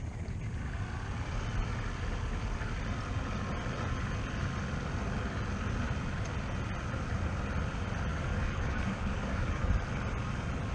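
Wind buffeting the microphone, a steady low rumble, with a fainter steady hum above it.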